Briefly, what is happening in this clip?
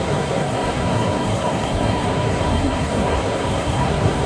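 Aircraft turbine running steadily: a constant rushing noise with a steady high-pitched whine on top.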